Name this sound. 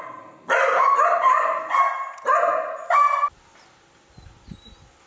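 puppy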